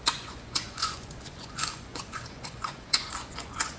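A person chewing crunchy New York-style pizza crust: a run of irregular, crisp crunches, two or three a second.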